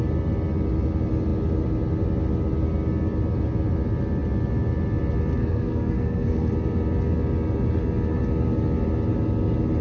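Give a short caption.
Cabin noise of an Airbus A320-232 climbing out, heard from a window seat beside the wing: a loud, steady rumble from its IAE V2500 turbofan engines with several humming tones.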